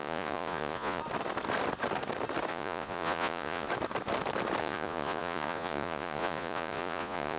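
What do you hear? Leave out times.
Steady rush of wind over the microphone of a camera on a moving motorcycle at road speed, with road noise mixed in.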